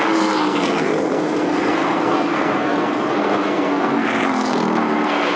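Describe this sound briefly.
Race pickup trucks' engines running hard around a paved oval. Their pitch rises and falls over and over as the trucks accelerate and back off, and several trucks pass close by.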